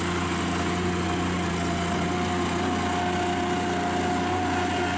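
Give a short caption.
Toro Dingo TX525 mini skid steer's engine running steadily as the machine drives on its rubber tracks.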